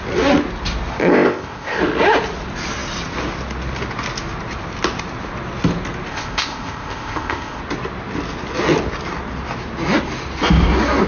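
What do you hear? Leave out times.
Hand tools being handled, likely the kit's plastic trim removal tools: an irregular series of short scrapes and rubs with a few sharp clicks, over a steady low hum.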